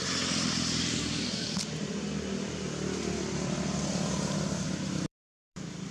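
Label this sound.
vehicle engine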